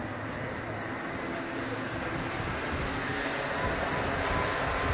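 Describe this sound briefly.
Small two-stroke engines of Bambino-class racing karts running on track, several at once, their pitch rising and falling as the drivers accelerate and lift through the corners.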